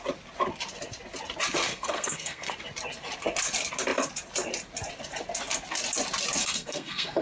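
Two flat-coated retrievers eating from stainless steel bowls: steady, irregular chomping and smacking, with sharp clicks as teeth and food knock against the metal bowls, one ringing clink near the end.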